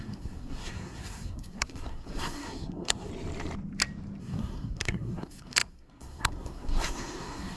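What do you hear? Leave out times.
Baitcasting fishing reel being cranked with a steady whir, with scattered sharp clicks and knocks from handling the rod and gear in a plastic kayak.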